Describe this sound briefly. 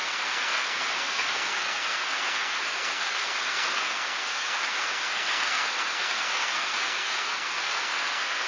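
Heavy downpour: rain falling steadily as one dense, even hiss.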